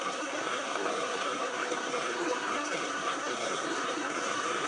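Electric roof-lift actuators on a Palomino 1251 SS pop-up truck camper running together: a steady motor drone as the roof is raised.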